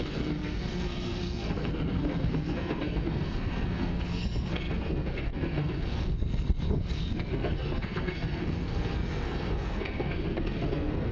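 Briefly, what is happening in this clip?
Freight train of diesel locomotives and covered grain hopper cars passing close by: engine rumble under the steady clatter of steel wheels on the rails.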